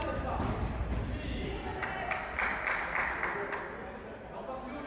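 Futsal game in a sports hall, heard faintly: several short, sharp ball kicks, most of them in the middle of the stretch, and distant players' voices echoing in the hall.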